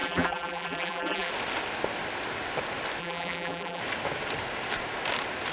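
Plastic wrapping of a suction catheter crinkling and crackling as the packet is opened and the clear tube pulled out, a scatter of sharp crackles over a steady hiss.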